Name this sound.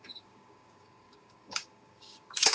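clicks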